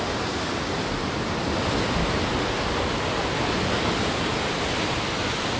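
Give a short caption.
Ocean surf breaking and churning against rocky sea cliffs.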